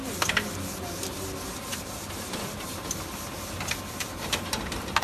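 Handheld whiteboard eraser scrubbing a painted whiteboard panel, heard as scattered light clicks and taps. The sharpest clicks come about half a second in and just before the end.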